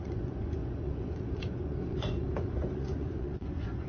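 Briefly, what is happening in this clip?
Steady low rush of a portable butane burner's flame under a hot sandwich maker as its oil heats to smoking, with a few faint ticks.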